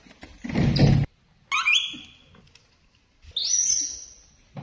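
Baby macaque giving two short, high-pitched squeaking calls, about two and about four seconds in, the second higher than the first. Shortly before them, about a second in, a loud brief burst of noise.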